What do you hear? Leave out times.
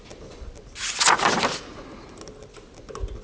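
Small handling sounds of a servo motor being bolted by hand onto a planetary gearbox: a few light clicks and taps.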